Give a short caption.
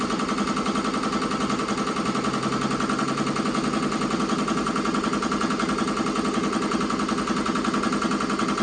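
Ricoma MT-2002-8S eight-needle embroidery machine stitching at speed, its needle bar making a rapid, even clatter.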